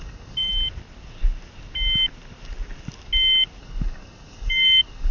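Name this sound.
beeper collar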